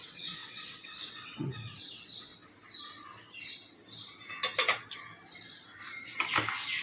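Cooking oil poured from a plastic bottle into a hot kadai, with a few sharp knocks about four seconds in and another near the end. Faint high chirping runs through the first half.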